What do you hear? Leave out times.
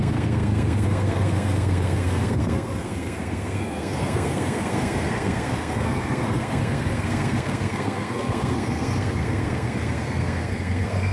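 Street traffic, with city buses and cars driving past.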